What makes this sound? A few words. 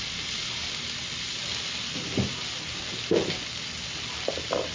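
grill sizzle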